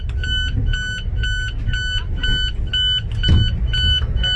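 ICE 4 train door warning beeper sounding a steady string of short, high beeps, about three a second, over the low rumble inside the train. A single knock comes about three and a half seconds in.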